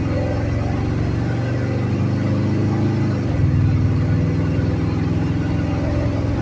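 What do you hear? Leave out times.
1978 Chevrolet C10 pickup's engine heard from inside the cab.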